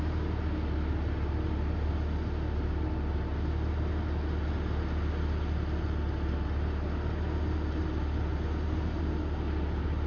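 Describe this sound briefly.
Water well drilling rig running, its engine a loud, steady drone with a deep low rumble.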